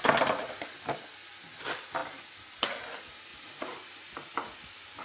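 Kitchen knife slicing tomatoes on a wooden chopping board, knocking on the board at uneven intervals, about one or two times a second. Under it, onions and peppers sizzle steadily as they fry in a pan.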